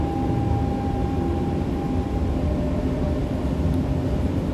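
Alstom metro train braking into an underground station, heard from inside the carriage: a steady low rumble under an electric motor whine that steps down in pitch as the train slows.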